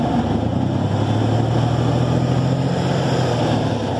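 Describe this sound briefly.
Heavy armoured-vehicle diesel engine running steadily.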